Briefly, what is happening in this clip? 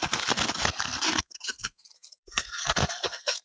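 Harsh crackling noise broken up by many abrupt dropouts to dead silence, some long and some very short. This is glitching, corrupted audio from a screen-captured live stream.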